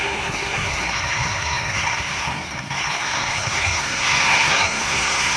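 Electric motors and plastic gearboxes of a remote-control toy excavator whining as it tracks, slews and moves its arm, in several stretches whose pitch dips as each movement slows and stops.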